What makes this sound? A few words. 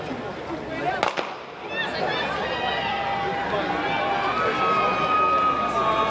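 starting gun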